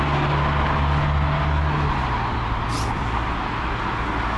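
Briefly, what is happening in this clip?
Road traffic.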